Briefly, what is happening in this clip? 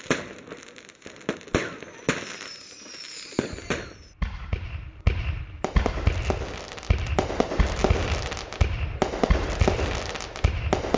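Fireworks going off.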